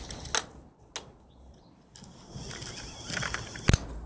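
Rustling, scuffing noise from movement in snow, in two spells, the second longer. Sharp clicks come about half a second and half a second in, and a louder one near the end.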